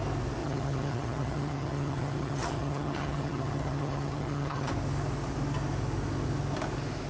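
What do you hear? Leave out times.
Beaten egg sizzling in a nonstick frying pan as chopsticks twist it into a tornado omelet.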